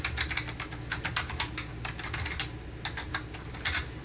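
Computer keyboard typing: a quick run of keystrokes, a short pause, then a few more keystrokes near the end.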